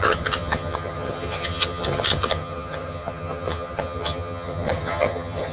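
Light clicks and scrapes of a thin metal Allen key probing the airbag release hole in a steering wheel's plastic back cover, with one sharp click about five seconds in.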